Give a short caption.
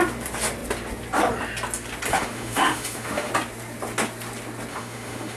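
Dishes and cutlery clinking and knocking at a kitchen counter in scattered sharp clicks.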